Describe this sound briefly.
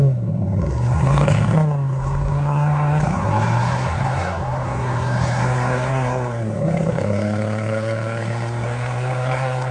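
Ultra4 race buggy's engine running hard while the buggy drifts on snow-covered lake ice, the revs rising and falling again and again.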